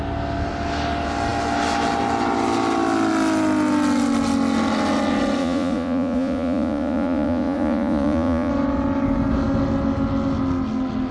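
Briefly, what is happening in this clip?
Moki radial engine of a giant-scale RC F4U Corsair model running at high power as it takes off.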